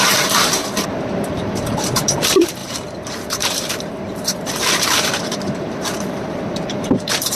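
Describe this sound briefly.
Crisp potato chips crunching as two people eat, with foil chip packets crinkling and being torn open by hand. A few sharp knocks stand out.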